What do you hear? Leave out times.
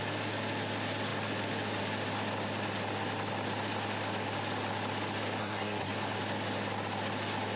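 International Harvester 856 tractor and New Holland 36 pull-behind forage chopper running while chopping alfalfa.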